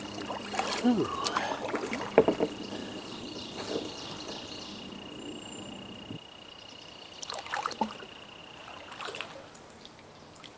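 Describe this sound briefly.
Kayak paddle strokes dipping and splashing in shallow river water, with trickling and sloshing.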